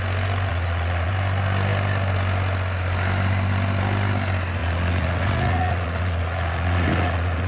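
New Holland 5500 tractor's diesel engine running steadily under heavy load as it pulls a loaded trailer of about 27 tonnes, a deep even drone.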